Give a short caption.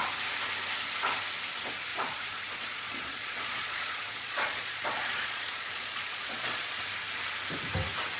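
Food sizzling steadily in a pan on the hob.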